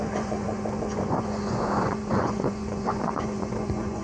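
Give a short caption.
Rhaetian Railway electric railcar standing with a steady mechanical hum from its running equipment.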